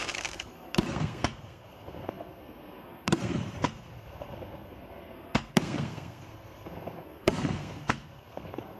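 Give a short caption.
The "Titan" 19-shot firework cake of 1.75-inch shells firing in sequence.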